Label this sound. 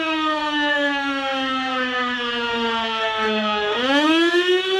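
siren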